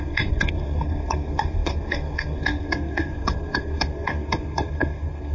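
Large bow drill boring a hinge hole into wood: a quick, even run of sharp clicks, about four a second, as the bow saws the spindle back and forth. The clicks stop about four and a half seconds in, with one last one a second later.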